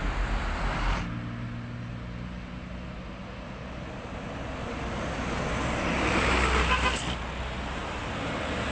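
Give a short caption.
Large diesel tour buses passing close by one after another, their engines running low under tyre and road noise, with other traffic behind; the sound swells and falls several times as each bus goes past.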